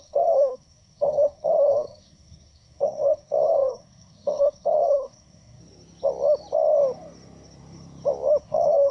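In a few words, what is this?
dove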